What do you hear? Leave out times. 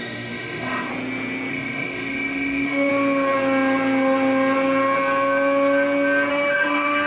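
Electric rotary tool in a rose engine's cutting frame running at high speed and cutting a fluted pattern into wood, a steady whine.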